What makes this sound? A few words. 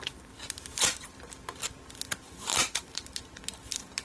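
scissors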